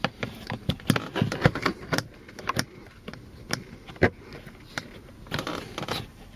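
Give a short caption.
Plastic dashboard end cover of a Mercedes-Benz W202 being pried loose and handled: irregular clicks, snaps and scraping of plastic trim, with quieter pauses now and then.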